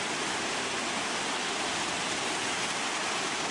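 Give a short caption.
Steady rushing noise of wind and choppy water, even and without a pulse.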